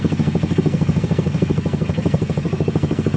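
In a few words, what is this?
motorcycle engine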